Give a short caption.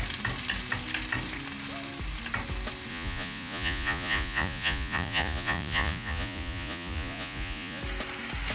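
Spatula clicking and scraping against a nonstick wok while ground pork bubbles in its sauce.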